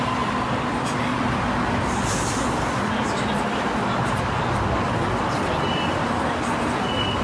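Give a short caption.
Sydney Trains Waratah double-deck electric train pulling into the platform and stopping, its motors giving a steady whine and a slowly falling tone as it slows.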